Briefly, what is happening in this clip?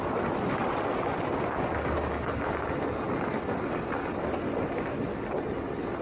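A vehicle travelling on a gravel road: steady tyre noise with small crackles from the loose stones, mixed with wind on the microphone.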